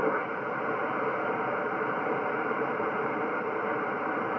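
Steady static hiss from a Yaesu HF transceiver's speaker in upper sideband, as the tuning knob is turned down across the 10-metre band with no station coming through.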